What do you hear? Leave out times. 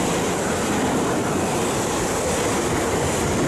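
Class 450 Desiro electric multiple unit running through the platform.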